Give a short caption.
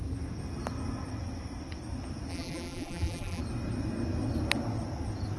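A steady low outdoor rumble with a faint, steady high-pitched hum above it and a few sharp clicks.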